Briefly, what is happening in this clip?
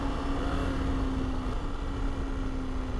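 KTM 890 Adventure parallel-twin engine running under way, its steady note mixed with constant wind noise.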